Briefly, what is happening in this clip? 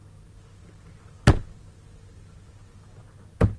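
Computer keyboard keys being pressed.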